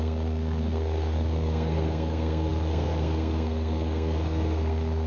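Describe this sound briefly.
Steady drone of a single-engine high-wing light aircraft's engine and propeller in level flight, heard inside the cabin: a deep hum with a few steady higher tones above it.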